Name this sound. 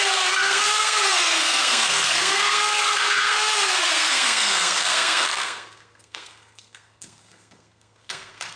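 electric drill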